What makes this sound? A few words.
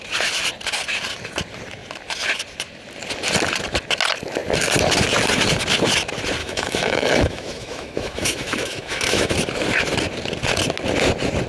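camera handling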